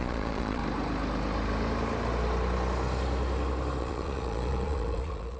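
Scania P93 hooklift truck's diesel engine running close by as the truck pulls away, a steady deep note that shifts a little partway through. The sound drops away sharply near the end.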